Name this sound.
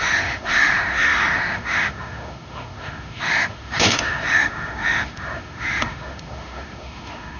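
air rifle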